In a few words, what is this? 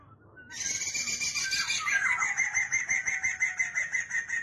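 laughingthrush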